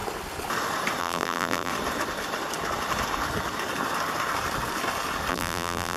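Steady outdoor background hiss that gets louder about a second in and then holds.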